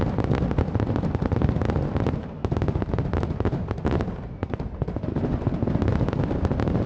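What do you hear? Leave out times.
Aerial fireworks bursting overhead: a dense, continuous run of bangs and crackling from many shells at once.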